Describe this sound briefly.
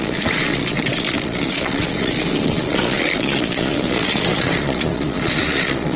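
Light metallic jingling and clicking with rustling, as a quilted leather handbag with a metal chain strap is handled and rummaged through.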